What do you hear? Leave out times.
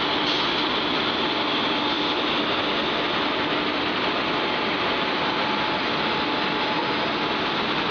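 WAG-7 electric locomotive hauling a container freight train past at close range: a loud, steady running noise of the train on the rails, with a faint steady hum underneath.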